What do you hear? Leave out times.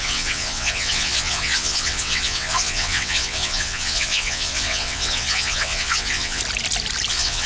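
Forest stream flowing and trickling, a steady splashing hiss full of fine droplet ticks.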